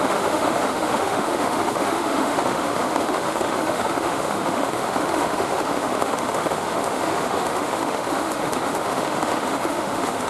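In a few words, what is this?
rain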